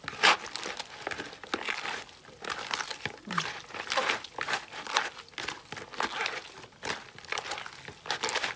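Salted, chopped cabbage squeezed and kneaded by hand in a plastic bowl: an irregular run of crushing, rustling strokes, one squeeze after another. The salt and squeezing soften and wilt the leaves for pickling.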